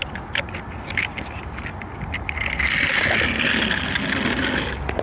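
Scattered light clicks of small plastic toy vehicles being handled and fitted together. A steady rushing noise runs for about two and a half seconds in the middle.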